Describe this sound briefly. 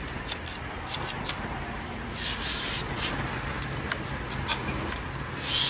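Nail gun being handled and tried after a repair.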